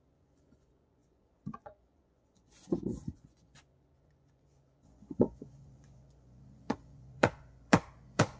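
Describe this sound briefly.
Chopping on wood with a hand tool: a few scattered strikes.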